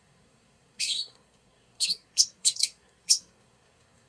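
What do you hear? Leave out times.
Fischer's lovebirds giving short, high-pitched chirps.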